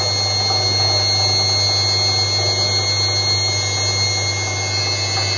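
Daewoo DWD-M1029A washing machine on its spin cycle: the drum and brushed motor run with a steady hum and a high-pitched whine. It carries an odd extra noise during spin, which the repairer traces to play at the loose drum pulley.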